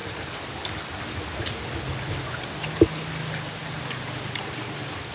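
Outdoor background with a steady low hum. About a second in, a small bird gives four quick, high, falling chirps. A little past halfway there is one short, sharp knock.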